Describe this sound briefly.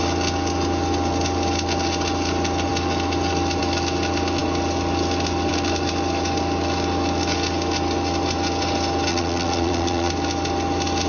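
Engine-driven DC welding machine running at idle.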